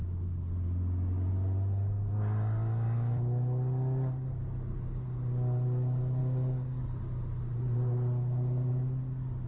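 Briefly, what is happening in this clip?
Manual VW Golf 7R's turbocharged four-cylinder engine driving on the road. It climbs in pitch as the car accelerates, holds a steady cruise, and drops sharply at gear changes.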